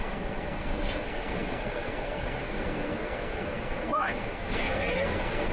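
Steady engine and road rumble heard inside a pickup's cab as it rolls slowly over a rocky dirt track, with a brief voice near the end.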